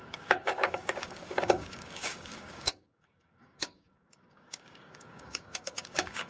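Ratchet head of a click-type torque wrench clicking rapidly as it is worked back and forth on a wheel lug nut, in two spells with a short pause between them.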